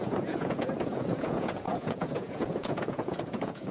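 Crowd commotion: many voices at once with jostling movement, and frequent sharp clicks and knocks scattered through it.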